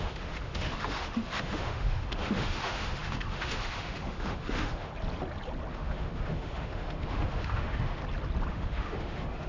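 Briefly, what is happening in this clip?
Small sailing dinghy under way: water rushing and splashing along the hull, with wind buffeting the microphone.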